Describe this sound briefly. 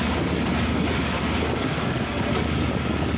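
Steady din of a diesel engine running and a fire hose spraying water, with people's voices over it.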